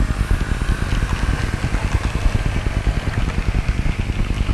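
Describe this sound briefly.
Model train running on a layout: a steady low rumble and rapid clatter of wheels on track, with a faint high motor whine.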